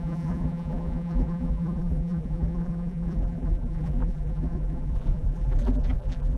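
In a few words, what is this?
truck engine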